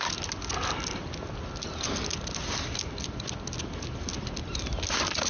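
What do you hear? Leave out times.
Crunching, clicking footsteps of a person and a trotting dog on pavement. The steps come scattered.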